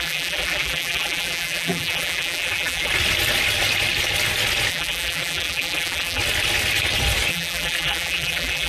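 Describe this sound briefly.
Two thick beef steaks sizzling in a frying pan: a steady frying hiss that gradually dies down.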